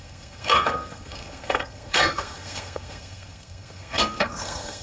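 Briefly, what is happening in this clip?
Steel gas pipe and its threaded couplers knocking against the steel bed frame: four sharp metallic clinks that ring briefly.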